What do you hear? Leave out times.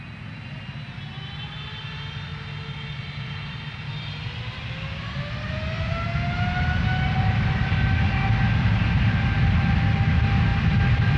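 Boeing 777-200LR's twin GE90 turbofans spooling up to takeoff thrust.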